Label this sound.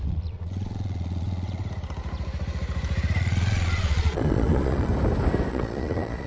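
motorcycle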